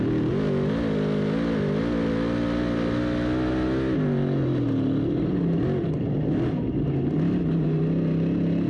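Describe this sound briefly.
Dirt modified race car V8 engine at racing speed.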